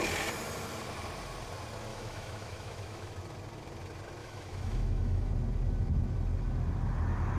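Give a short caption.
Car engine started.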